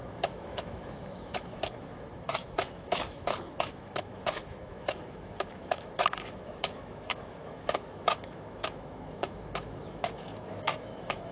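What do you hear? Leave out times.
Sharp, irregular clicks and taps from young white doves' beaks and feet as they peck and shuffle about in their nest bowl.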